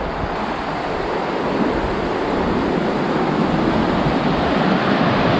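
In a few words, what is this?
creek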